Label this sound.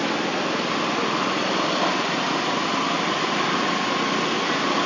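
ambient noise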